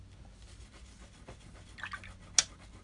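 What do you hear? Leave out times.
Pencil and pen scratching on paper while colouring and drawing.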